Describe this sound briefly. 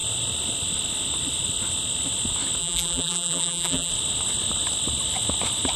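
Steady high-pitched chorus of field insects chirring without a break.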